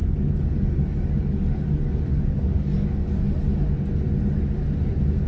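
Steady low rumble inside the cabin of a Boeing 787-9 rolling out on the runway after touchdown, with its ground spoilers raised as it slows down.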